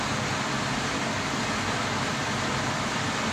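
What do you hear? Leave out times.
Gas water boiler running: a steady, even rushing noise with no change in level or pitch.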